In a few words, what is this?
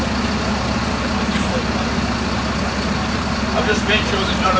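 crane engine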